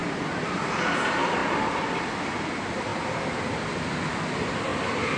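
Steady rushing hum of the ambience in front of a large reef aquarium tank, even and unbroken, with no clear nearby event.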